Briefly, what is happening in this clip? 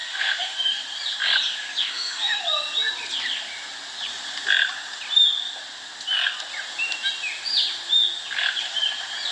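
Channel-billed toucan (ariel form) croaking.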